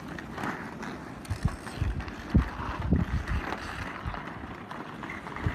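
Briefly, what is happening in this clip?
Ice hockey skate blades scraping and carving on outdoor rink ice, with a few sharp knocks of hockey sticks on a puck.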